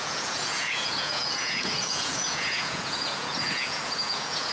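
An animal call repeated five times, about once a second, over steady background hiss.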